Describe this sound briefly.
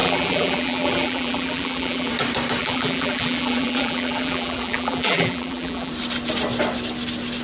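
Small hammer lightly tapping a steel punch or chisel, cutting hand-done decoration (guillochage) into a knife's back spring held in a bench vise.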